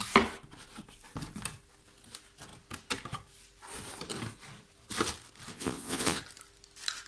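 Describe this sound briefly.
Cardboard box and clear plastic bags being handled by hand while unpacking.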